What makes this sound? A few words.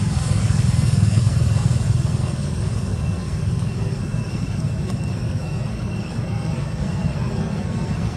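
vehicle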